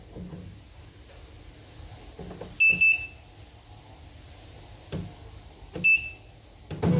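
A CNY E900 portable computerized embroidery machine's control panel beeps as its buttons are pressed: a quick high double beep, then a single beep a few seconds later, with faint taps between them. The panel still answers key presses with beeps though its screen shows no image. A louder burst of clattering noise comes near the end.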